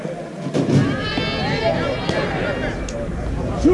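A sharp pop right at the start as a pitched softball smacks into the catcher's mitt, followed by players and spectators calling out and cheering.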